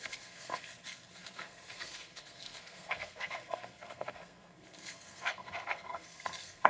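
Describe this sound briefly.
A knife cutting up a whole raw chicken on a plastic cutting board: irregular sharp knocks of the blade on the board, between stretches of quieter slicing and wet handling of the meat.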